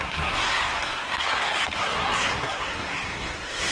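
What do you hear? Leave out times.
Ice skate blades scraping and carving on rink ice, with sharp clacks of hockey sticks and puck.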